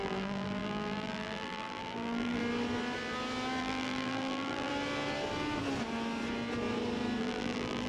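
Honda CRX race car's four-cylinder engine pulling at full throttle, its pitch climbing steadily, then dropping sharply at an upshift about five and a half seconds in before climbing again.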